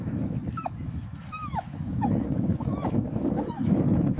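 A dog whining in a series of short, thin whimpers that bend up and down in pitch, about seven of them, over a steady low rumble.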